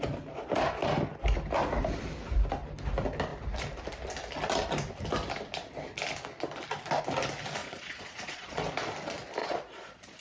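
Cardboard trading-card mega box being opened by hand: a scatter of clicks and taps, with two sharp snaps about half a second in, and cardboard scraping and rustling as the lid is worked open and the packs are reached for.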